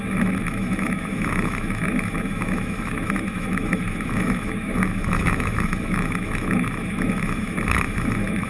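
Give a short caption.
Steady road and wind noise from a vehicle driving along a city street, with wind buffeting the microphone.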